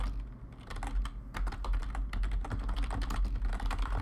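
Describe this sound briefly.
Typing on a computer keyboard.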